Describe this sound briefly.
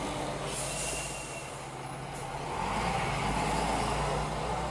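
Car engine and road noise heard from inside a moving car.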